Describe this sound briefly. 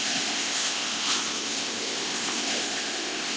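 Shark Lift-Away vacuum cleaner running, with a steady airflow hiss and a motor hum that wavers a little. A few short crackles are heard as it sucks up crunchy debris.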